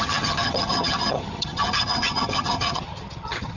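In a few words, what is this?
sanding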